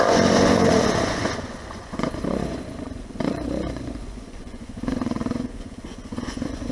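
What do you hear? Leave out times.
Lifan 250 four-stroke pit bike engine under hard throttle, its pitch climbing and falling back again and again as the rider goes up through the gears.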